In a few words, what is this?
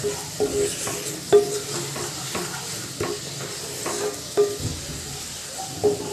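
frying pan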